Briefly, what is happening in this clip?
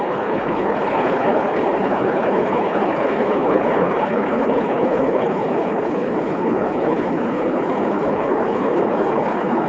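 Jet noise from an F-4G Phantom II's two J79 turbojets as it climbs away after takeoff: a steady rushing noise with slight swells.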